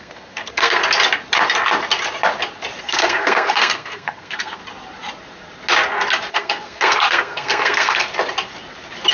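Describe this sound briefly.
Small wooden tabletop foosball game being played hard.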